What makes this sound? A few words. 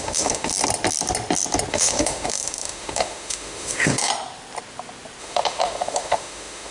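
ratchet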